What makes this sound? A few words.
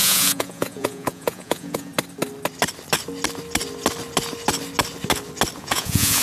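digging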